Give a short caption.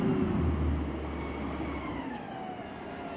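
Peterbilt front-loader garbage truck with a McNeilus body at work: its diesel engine revs up and down to drive the hydraulics, with a whine that rises and falls in pitch.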